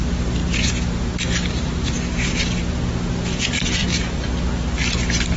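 Plastic Ford smart key fob being handled and turned over in the hand: several faint, short clicks and scrapes at irregular moments, over a steady low hum.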